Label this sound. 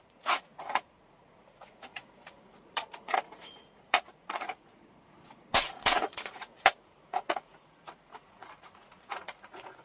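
brick pieces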